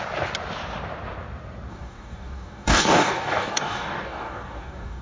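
Single AR-15 rifle shot about two and a half seconds in, sharp and loud with a long fading echo; the echo of a previous shot is dying away at the start.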